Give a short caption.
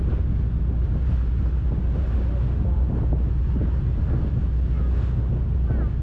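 A boat under way at sea: a steady low engine drone with water rushing past the hull and wind buffeting the microphone.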